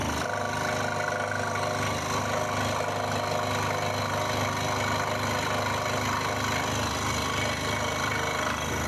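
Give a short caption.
Scroll saw running steadily while cutting a wooden jigsaw puzzle blank, with a fast rattle from the workpiece hitting onto the saw's table.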